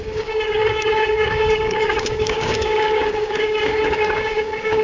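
A mountain bike rolling down a dry dirt trail, giving off a steady, high whine that holds one pitch over the rough rumble of the tyres on the dirt.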